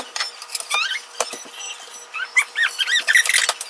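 A metal fork clicking and tapping on an electric griddle, with a run of short, high, squeaky chirps around a second in and more densely in the last second and a half.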